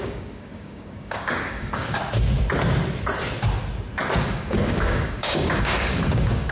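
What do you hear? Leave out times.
Celluloid-type table tennis ball clicking off bats and the table.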